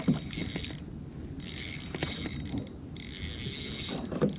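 Spinning fishing reel ratcheting in spells of about a second with short pauses between them, with a couple of short knocks.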